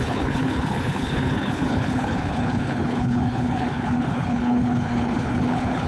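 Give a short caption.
Claas forage harvester and tractor engines running steadily under load while the harvester chops maize. It is a continuous machine drone with a strong, even hum that dips slightly in pitch and recovers.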